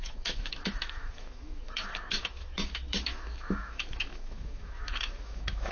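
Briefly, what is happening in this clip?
Irregular light clicks and taps, some sharp, coming in uneven clusters with faint rustling between them.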